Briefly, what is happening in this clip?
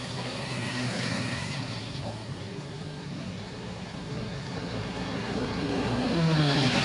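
A motor vehicle driving past.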